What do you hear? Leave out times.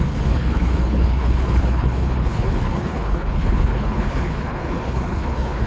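Steady low road and engine rumble of a car driving along city streets, with tyre hiss swelling as traffic passes.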